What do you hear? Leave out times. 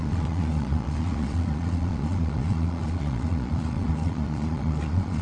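Steady low rumble of a laundry machine running.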